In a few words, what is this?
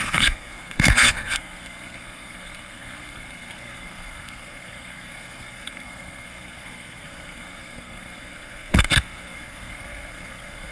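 camera handling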